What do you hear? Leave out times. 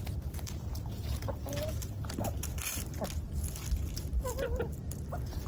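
Chickens foraging among kale and dry plant debris: many small crunches and clicks of pecking and scratching.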